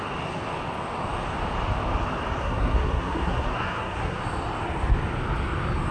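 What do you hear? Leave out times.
Jet engines of a taxiing Boeing 737 airliner.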